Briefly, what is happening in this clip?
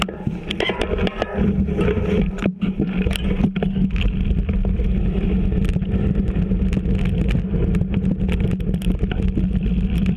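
Mountain bike riding over a leaf-littered dirt trail, heard from a camera mounted low on the bike: a steady rumble of knobby tyres and wind, with frequent rattles and knocks as the bike goes over bumps.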